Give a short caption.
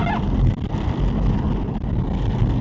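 Car driving on a wet road, heard from inside the cabin: a steady low rumble of engine and tyres on wet tarmac.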